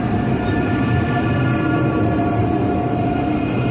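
Deutsche Bahn ICE train rolling slowly past along the platform, its wheels squealing in several steady high tones over the low rumble of the running gear.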